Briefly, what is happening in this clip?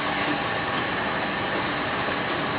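FTPEG 1000 compound bubble film machine running steadily: a continuous mechanical hum with a steady high-pitched whine over it.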